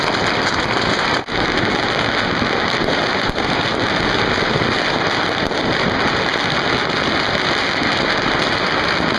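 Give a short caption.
Dense, unbroken crackle of countless firecrackers and fireworks going off across a city, merging into one steady wash of noise with a few louder bangs standing out.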